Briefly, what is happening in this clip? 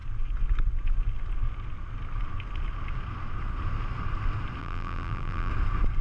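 Riding a mountain bike over a rocky trail and a gravel track, heard from a camera on the bike or rider. Wind rumbles heavily on the microphone, the tyres crunch over stones and gravel, and the bike rattles and knocks over the bumps.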